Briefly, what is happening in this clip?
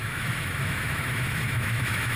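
Skis sliding and carving over packed groomed snow, with wind rushing over the camera microphone as the skier runs downhill.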